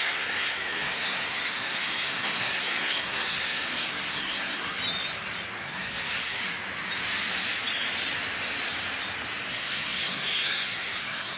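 A large flock of pigeons and gulls flapping as birds take off and land, a steady rush of many wingbeats with short bird calls over it.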